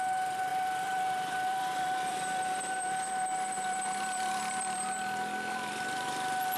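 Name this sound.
level crossing alarm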